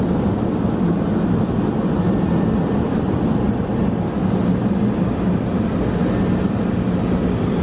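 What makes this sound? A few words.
car wash dryer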